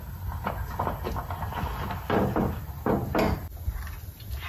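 Silicone spatula stirring thick, creamy gravy in a nonstick pan, giving a series of short scraping and tapping strokes against the pan. The loudest strokes come a little past halfway through.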